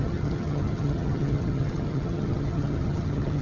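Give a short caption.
Steady road noise of a car driving on a highway, heard from inside the cabin: a low, even rumble of tyres and engine.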